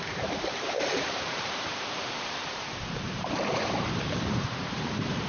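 Hooked common carp splashing at the surface of the water close to the bank while being played on a pole, with louder splashes about a second in and again past the middle.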